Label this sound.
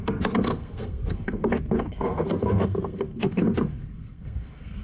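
kayak handling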